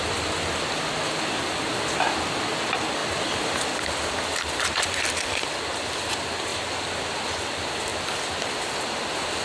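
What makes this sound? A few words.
ambient noise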